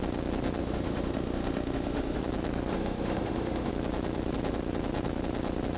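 Off-road race vehicle's engine idling steadily, heard from inside the roll-caged cab.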